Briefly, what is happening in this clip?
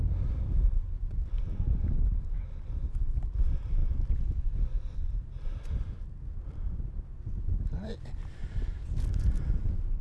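Wind buffeting the microphone.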